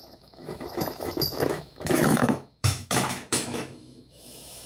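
Plush toy cat's fur rubbing and brushing against the phone's microphone as the toy is handled up close, with three sharp knocks or clicks about three seconds in.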